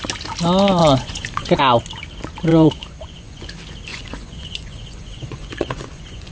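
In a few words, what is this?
water splash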